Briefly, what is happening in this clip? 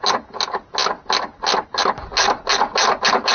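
Ratchet clicking in quick strokes as a long screw is driven in to fasten a ground wire to the truck body: a few clicks, a short pause.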